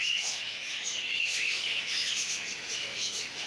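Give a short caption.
A crowd of small caged finches chirping together: a dense, continuous twitter of many short high notes overlapping without a break.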